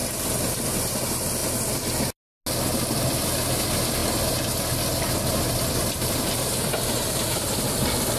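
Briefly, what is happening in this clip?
Tractor-driven corn thresher running steadily as cobs are fed in: a constant low engine drone under a loud hiss of husks and straw being blown out.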